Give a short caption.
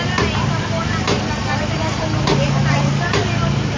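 Heavy knife chopping fish into chunks on a wooden log block.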